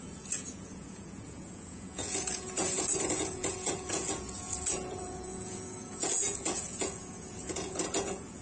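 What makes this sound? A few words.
spoon on pan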